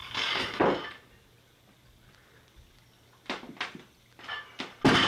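An 85 lb barbell snatch: a short scuffing rush and a sharp thud about half a second in as the bar is pulled and caught, then a run of knocks with the loudest thud near the end as the loaded bar comes back down.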